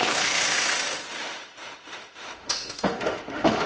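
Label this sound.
car lift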